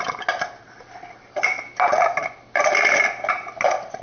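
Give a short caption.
Plastic parts of a KitchenAid food chopper being handled and fitted together: irregular clicks and knocks.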